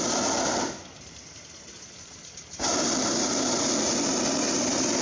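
Hot-air balloon's twin propane burner firing in two blasts: a short roar that stops about half a second in, then a longer one starting about two and a half seconds in, heating the air in the envelope for lift-off.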